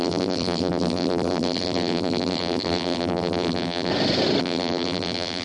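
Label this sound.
vehicle engine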